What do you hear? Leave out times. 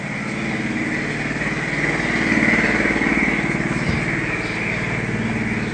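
A motor vehicle engine running past.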